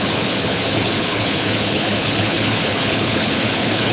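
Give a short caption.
Rounded river pebbles pouring steadily from a barge's gravel heap through an opening, a continuous dense rattle of many stones sliding and clattering together.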